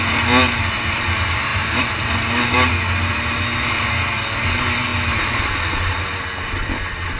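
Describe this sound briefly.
Dirt bike engine under way, its pitch climbing and falling as the throttle is rolled on and off and the gears change, with wind rushing over the helmet-mounted microphone.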